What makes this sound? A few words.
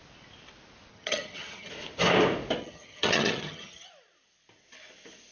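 sheet metal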